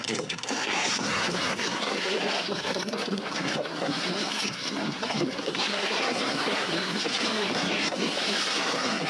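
Double-bladed kayak paddle stroking through lake water, splashing steadily, with wind rushing over the microphone.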